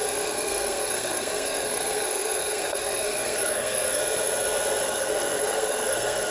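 Electric lathe motor running on a variable frequency drive (VFD) turned up to about 49 Hz, together with the drive's cooling fan: a steady hum and hiss with a constant high whine. A single sharp click about two and a half seconds in.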